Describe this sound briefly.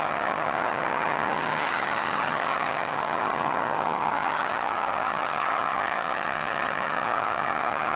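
Steady highway road noise from vehicles travelling on the motorway, an even rushing that stays at one level throughout.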